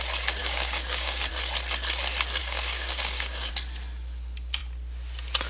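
Pencil sharpener grinding a coloured pencil, crackling and clicking as its brittle, broken core shatters. The grinding stops about three seconds in, followed by a few sharp clicks.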